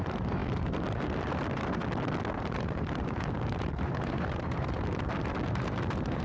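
Loud, steady wind rushing over the phone's microphone through an open car window, with a low rumble underneath.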